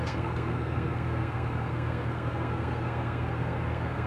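Steady low hum over a faint even hiss, the unchanging background noise of a small room, with one faint tick about a third of a second in.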